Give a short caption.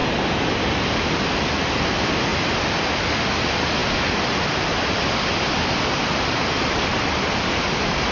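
Surf breaking and washing up a sandy beach, a steady rushing noise, with wind on the microphone.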